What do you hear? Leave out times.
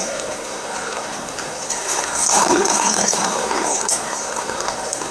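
Handling noises around a plastic bin: rustling and knocks.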